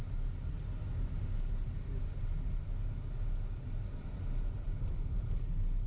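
Steady low rumble of a car driving along a road, heard from inside the cabin: road and engine noise.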